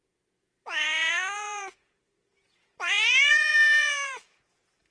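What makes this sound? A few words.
cat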